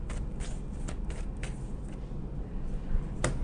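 A tarot deck being shuffled by hand: a quick, uneven run of light papery card clicks, with one sharper snap near the end.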